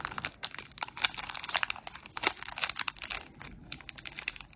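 A 1993 Donruss baseball card pack's foil-lined wrapper crinkling as fingers work at its crimped end to open it, in quick irregular crackles.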